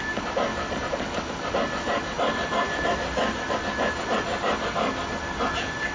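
A dog panting in quick, even breaths, about three a second.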